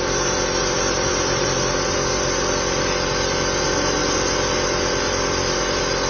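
Airbrush spraying in one continuous burst, a loud steady hiss of air, with a steady hum beneath it. It is being flushed through while the airbrush is cleaned between colours.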